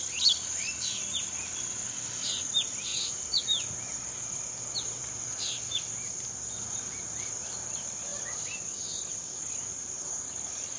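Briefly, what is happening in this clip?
Steady, high-pitched insect chorus.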